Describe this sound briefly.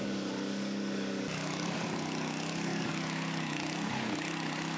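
Honda GX120 single-cylinder engine running a WB20XT water pump at a steady speed.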